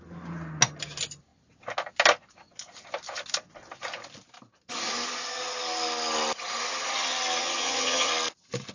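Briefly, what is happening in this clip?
Clicks and clatter of tools being handled.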